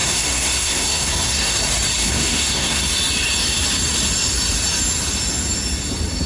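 Freight train tank cars rolling past on steel rails, with a faint high wheel squeal. The sound fades away as the end of the train moves off.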